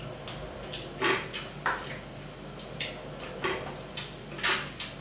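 Eating by hand from plates at a table: irregular light clicks and taps of fingers and dishes, about ten in all, over a steady low hum.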